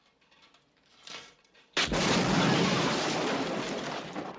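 Shoulder-fired anti-tank rocket launcher firing: a sudden blast about two seconds in, then a loud sustained roar that swells again near the end.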